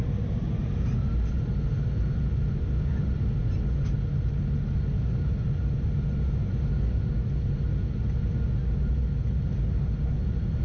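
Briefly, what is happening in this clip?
Cabin noise inside an Embraer E175 airliner.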